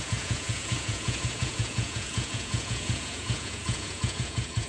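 Old Royal Enfield Bullet's cast-iron single-cylinder engine idling with an even, slow thump, about four to five beats a second, as the idle is being set on its carburettor.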